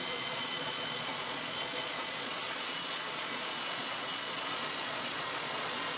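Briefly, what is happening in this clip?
Cordless drill with a hole saw cutting a drain hole through a shower pan. Four short bursts of the drill.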